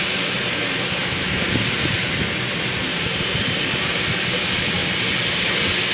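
Embraer regional jet's turbofan engines idling: a steady, even rush with no rise or fall in pitch.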